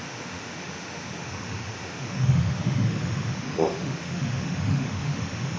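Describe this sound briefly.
Steady hiss of a computer microphone.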